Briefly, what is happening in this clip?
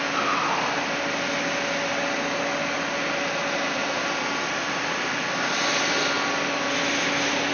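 Steady mechanical drone: a constant low hum over an even rush of noise.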